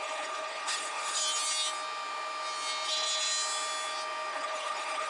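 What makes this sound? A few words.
surface planer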